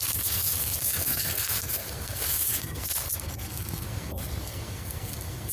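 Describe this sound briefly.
Gloved hands scraping and raking through loose, gravelly dump soil to free buried glass bottles: irregular scratching, crunching rustles, with a steady low rumble underneath.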